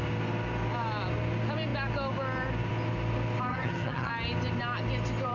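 Tractor engine running steadily under tillage work, heard inside the cab as a low drone with a regular low throb, under a woman's talking.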